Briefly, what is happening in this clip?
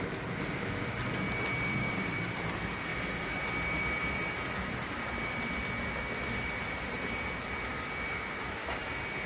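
Several model train locomotives running around a layout: a steady rolling clatter of metal wheels on track under a thin, steady high-pitched whine from their small electric motors.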